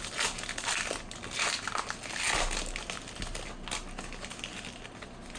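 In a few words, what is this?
card pack wrapper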